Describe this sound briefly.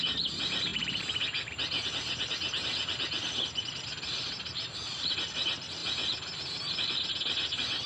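Wild birds chirping continuously, many short overlapping calls, over a thin steady high-pitched tone.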